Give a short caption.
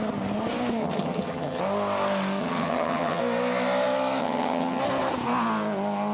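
Rally car engines at full throttle on a hill climb, the pitch climbing and dropping back over and over as the drivers work through the gears.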